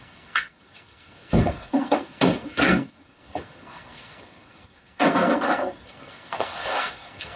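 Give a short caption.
Irregular knocks and clatters of objects being handled and set down.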